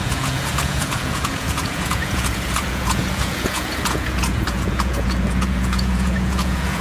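A carriage horse's hooves clip-clopping on pavement in a regular rhythm, about two to three strikes a second, over a low steady rumble.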